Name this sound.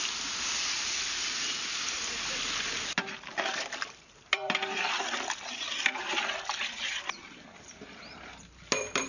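ladle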